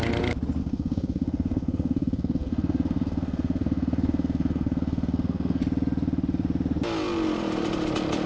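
Off-road engines heard through onboard cameras. A Yamaha Raptor 660 quad's single-cylinder engine runs steadily and pulsing at speed. After a cut near the end, a KTM two-stroke dirtbike engine's pitch falls as it comes off the throttle.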